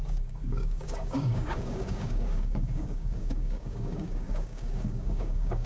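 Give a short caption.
Repeated clicks, knocks and rustling as crash helmets and a balaclava are pulled on and adjusted inside an enclosed powerboat cockpit. A steady low hum runs underneath, with faint voices in the background.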